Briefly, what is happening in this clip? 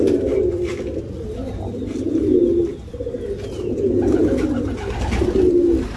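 Domestic pigeons cooing steadily, with several overlapping calls, over a low steady hum.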